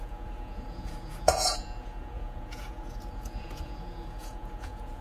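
Kitchen knife slicing melon over a stainless steel bowl: one short metallic clink with a brief ring about a second in, then a few faint soft cuts.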